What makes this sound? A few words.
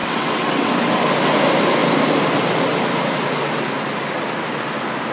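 background noise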